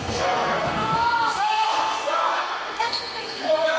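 A basketball being dribbled on a hardwood gym floor, with people's voices carrying through the hall at the same time.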